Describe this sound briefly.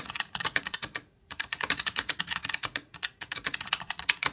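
Fast typing on an Asus ROG Strix Scope RX keyboard with RX Red linear optical switches: rapid, dense key clicks.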